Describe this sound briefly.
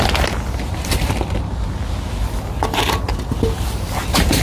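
Plastic bag crinkling and rustling as it is handled, in two stretches.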